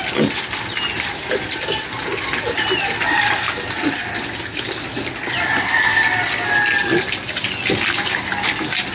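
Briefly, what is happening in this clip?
A pen of young piglets feeding, snouts in scattered grain on a concrete floor, making dense clicking and snuffling throughout.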